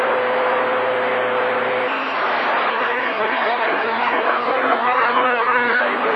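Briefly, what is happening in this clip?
CB radio receiving channel 28 skip: static with garbled distant voices buried in it. Several steady whistle tones of different pitch come and go from overlapping carriers.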